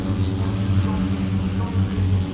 british motorycle grand prix 2019 ... moto three ... free practice two contd ... maggotts ... lavalier mics clipped to bag ...